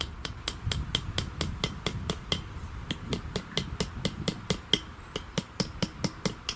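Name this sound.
clicks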